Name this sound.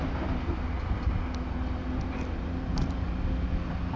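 excavator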